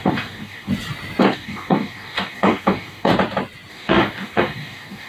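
Marker pen writing on a whiteboard: a run of short, irregular strokes and taps, the loudest about four seconds in.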